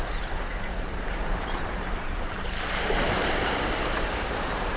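Small surf waves washing and lapping, with a steady low rumble of wind on the microphone. A louder wash of water rises about three seconds in and fades about a second later.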